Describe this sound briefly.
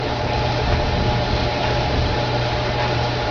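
Steady low electrical hum over even hiss, with a couple of faint clicks.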